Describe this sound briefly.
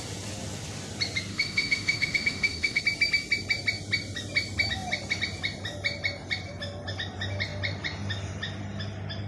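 High-pitched bird-like calls.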